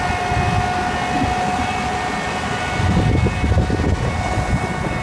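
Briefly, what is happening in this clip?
Steady mechanical whine from a telescoping boom lift raising its platform, its pitch creeping slowly upward as the boom climbs.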